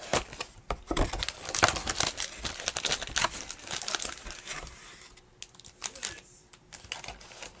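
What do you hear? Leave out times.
A cardboard hobby box of trading cards being opened and its foil-wrapped card packs handled.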